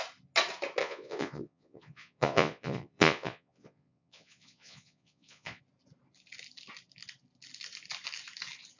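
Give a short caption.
Trading-card packs and a metal Upper Deck tin being handled: a string of sharp clicks and knocks, with several longer stretches of crinkling as foil pack wrappers are torn open and cards are shuffled.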